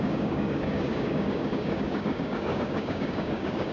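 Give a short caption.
Freight cars of a long mixed freight train (tank cars, boxcars and hoppers) rolling steadily past, their steel wheels rumbling and clicking on the rails.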